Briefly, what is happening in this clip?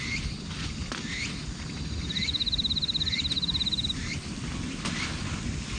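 Outdoor animal calls.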